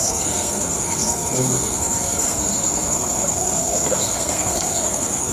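A steady, high-pitched drone of insects, with a few soft bird calls and faint ticks.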